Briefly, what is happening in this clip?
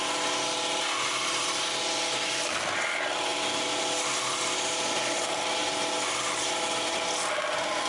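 Metal-spinning lathe running, its roller tool pressing and rubbing along a spinning sheet-metal cone on the mandrel: a steady machine hum with a scraping, rubbing hiss.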